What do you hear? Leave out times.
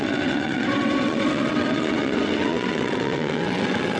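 Off-road dirt bike engine running hard at high, fairly steady revs.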